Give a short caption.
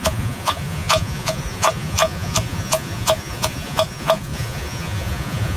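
A machete blade cutting and knocking against a thin wooden stick and log, making sharp wooden clicks.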